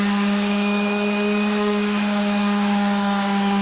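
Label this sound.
orbital sander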